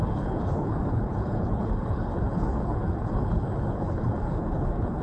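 Car driving at highway speed: a steady rumble of road and tyre noise, heard inside the cabin.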